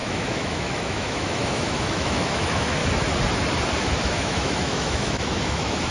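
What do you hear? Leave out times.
White water of a mountain stream rushing over boulders, a steady, dense rush of noise.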